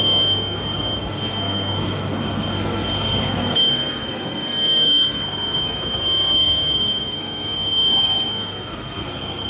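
A steady high-pitched whine held over a background of workshop noise, cutting off sharply near the end.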